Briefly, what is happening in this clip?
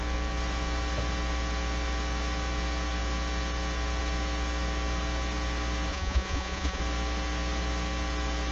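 Steady electrical mains hum with a stack of even overtones, unchanging throughout.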